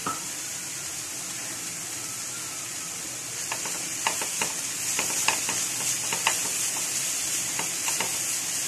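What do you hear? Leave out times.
Beetroot and long-bean stir-fry sizzling steadily in a frying pan, with a couple of single knocks.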